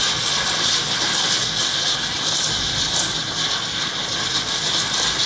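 Steam wand of a Bellman CX-25P stovetop espresso maker hissing and crackling steadily in a stainless pitcher of milk, frothing it into thick foam.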